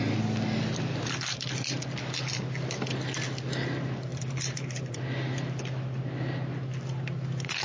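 Light metallic clicking and jingling as a treble-hooked hard-bodied fishing lure is handled and worked free of a bass and a landing net, with a louder clatter near the end. A steady low hum runs underneath.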